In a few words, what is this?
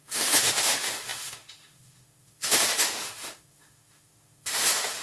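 plastic bag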